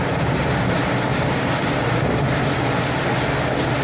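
Steady machine hum with an even rushing noise underneath.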